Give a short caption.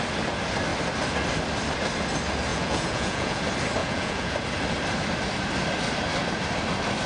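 Freight train wagons, mostly open gondolas, rolling past steadily, their wheels clattering on the rails. A faint, steady high whine runs over the rumble.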